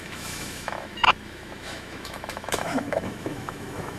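Handling noise as a camcorder is moved: scattered small clicks, knocks and rustles, with one sharper click a little over a second in.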